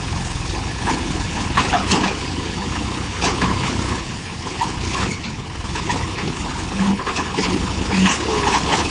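John Deere 5205 tractor's three-cylinder diesel engine running steadily under heavy load, straining to pull a loaded trolley bogged in wet sand. A few short sharp clacks break through it.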